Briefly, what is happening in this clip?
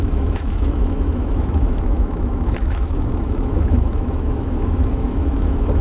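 Steady low rumble of a van's engine and road noise heard inside the cabin while driving, with a few brief clicks or rattles here and there.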